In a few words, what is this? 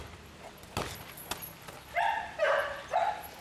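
dog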